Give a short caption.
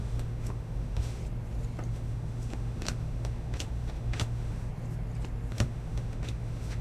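Baseball cards being flipped through one by one in the hands, the card stock sliding and flicking against itself in soft, irregular clicks and rustles, over a steady low hum.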